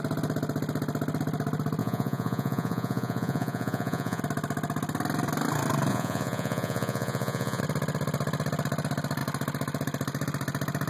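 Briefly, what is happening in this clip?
Freshly assembled turbocharged engine idling steadily, run for a final leak check.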